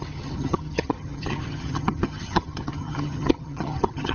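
Tennis rally on a hard court: a string of sharp pops from rackets striking the ball and the ball bouncing, mixed with footsteps, over a low rumble of wind on the microphone.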